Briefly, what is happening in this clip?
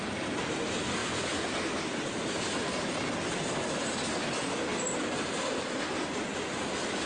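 CSX SD40-3 freight locomotive passing close by.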